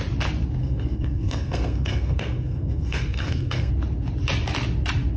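A deck of tarot cards shuffled by hand, the cards sliding and tapping against each other in a run of short, irregular clicks, about three a second.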